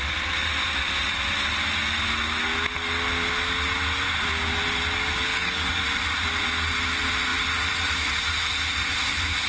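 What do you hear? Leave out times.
Sportbike engine under way, heard from onboard over heavy wind rumble on the microphone.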